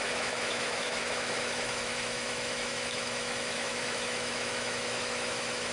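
A steady hum with faint hiss, unchanging throughout.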